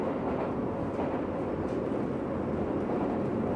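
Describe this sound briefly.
Keio 8000 series electric commuter train running, heard from inside the car above its Hitachi GTO-VVVF inverter: a steady wheel-and-rail rumble with clickety-clack.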